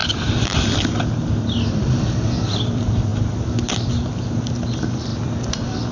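Scattered sharp clicks and leaf rustles from a small dog nosing and nibbling a leafy stem, over a low steady background, with two faint chirps a second apart.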